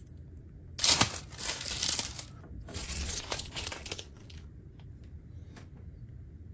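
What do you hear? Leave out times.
Metal cookware, a two-part grill pan and a cassette gas stove, being handled and set down on a wooden counter: a run of clatters and knocks.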